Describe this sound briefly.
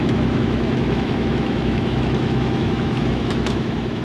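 The machinery of the steamship SS Alpena running as she passes close by: a steady, loud low hum made of several held tones over a fast low pulsing.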